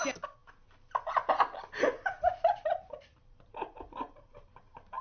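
A man laughing hard in broken bursts, which trail off and grow quieter toward the end.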